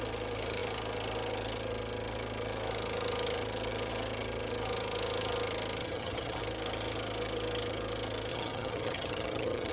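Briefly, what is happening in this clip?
Wood lathe motor running with a steady hum while the Sorby RS 3000's cutting head moves in and out against the spinning maple, adding a fast rattling buzz.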